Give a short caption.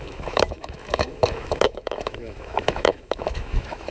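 Irregular clicks and knocks of a soldier's rifle and gear, with footsteps on dirt, as he moves in kit along a building wall.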